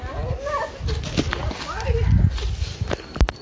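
Footsteps and handling noise over dry sticks and leaf litter, with faint voices, and one sharp knock or snap about three seconds in.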